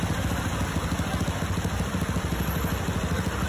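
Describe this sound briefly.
Motorcycle engine idling steadily close by.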